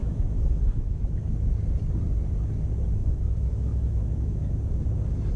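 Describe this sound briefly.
Steady low rumble aboard a small boat on open water, with wind buffeting the microphone.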